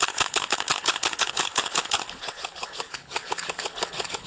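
Airsoft rifle firing on full auto, a rapid clatter of shots at roughly eight to ten a second in long strings, with a low steady hum under it in the second half.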